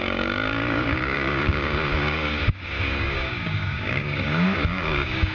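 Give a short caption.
KTM 450 SX quad's single-cylinder four-stroke engine revving up and down over and over as it is ridden hard.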